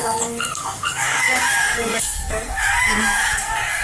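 A rooster crowing in the background: long drawn-out calls starting about a second in.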